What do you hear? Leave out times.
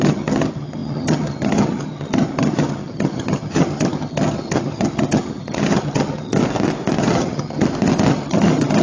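Aerial firework shells bursting in a rapid, unbroken barrage of bangs overlaid with dense crackling.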